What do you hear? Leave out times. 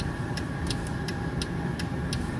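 Car engine idling, heard from inside the cabin, with a fast, even ticking all the way through.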